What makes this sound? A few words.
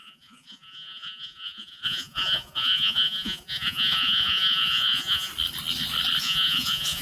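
frogs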